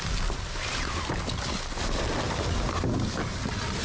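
Rummaging through discarded items in a dumpster: scattered knocks, clicks and rustling as things are moved and handled, over a steady low rumble.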